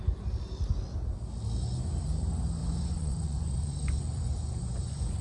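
Insects singing in summer heat: a steady, high-pitched drone that sets in about one and a half seconds in, over a low rumble.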